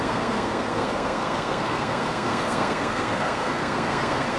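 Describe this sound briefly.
Steady dockside machinery noise: a continuous even rumble and hiss with no distinct knocks or changes.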